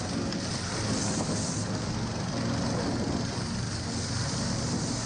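Engine of a small motorized tracked tow unit (a Russian 'motosobaka') running steadily under load while hauling sleds over snow-covered ice, with a constant rushing noise of wind and travel over it.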